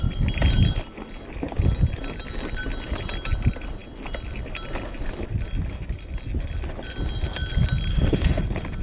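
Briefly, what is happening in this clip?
Gravel bike riding up a lumpy, overgrown dirt singletrack: an irregular low rumble with knocks from the tyres and bike jolting over the bumps.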